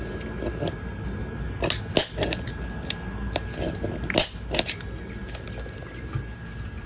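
Several sharp metallic clicks and taps from hand tools working on a broken bolt, two louder knocks about two seconds and four and a half seconds in, with no power tool running.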